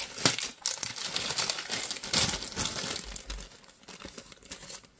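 Small clear plastic zip bag crinkling in the hands as a pen is packed into it; the irregular crackling dies away about a second before the end.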